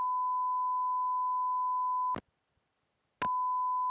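Loud steady tone from a telephone company test number (exchange prefix plus 9900) heard over a phone line. It clicks off a little over two seconds in, stays silent for about a second, then clicks back on.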